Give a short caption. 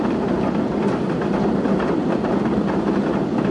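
Heavy rain falling in strong, gusty wind: a steady, low rushing noise.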